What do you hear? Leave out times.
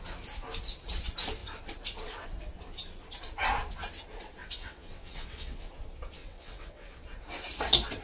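A German Shepherd and a yellow Labrador-type dog play-wrestling on a tiled floor: scuffling, claws clicking, and small dog noises.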